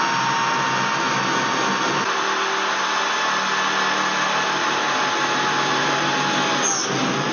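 Electric hand drill running at full speed, boring a hole through steel sheet: a steady high motor whine with the grinding of the bit in the metal. About six and a half seconds in, the whine dips briefly and then returns to speed.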